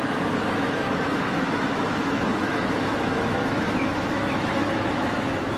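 Large Cat 6015B hydraulic mining excavator running steadily: a dense, even diesel engine drone with a low hum underneath.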